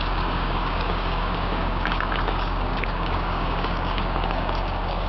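Cats eating close by: a few faint clicks of chewing, about two seconds in and again near the end, over a steady hiss.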